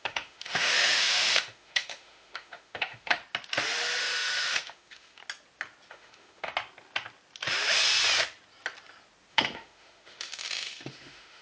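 Small cordless drill-driver whirring in short runs as it backs screws out of a plastic vacuum floor head: three loud runs of about a second each and a fainter, shorter one near the end. Clicks and taps of screws and plastic being handled fall between the runs.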